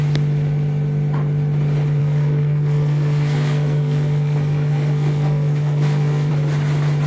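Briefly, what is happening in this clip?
A steady low electrical or mechanical hum.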